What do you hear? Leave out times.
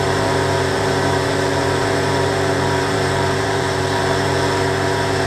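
Quicksilver ultralight's engine and propeller running at a steady speed with the aircraft standing still, even throughout with no stumble or change in pitch.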